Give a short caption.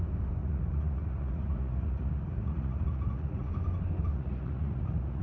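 Bus engine and road noise heard from inside the passenger cabin while driving.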